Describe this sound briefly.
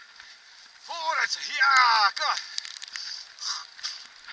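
Bicycle rolling fast over a dirt forest track, with steady tyre hiss and scattered small clicks and rattles.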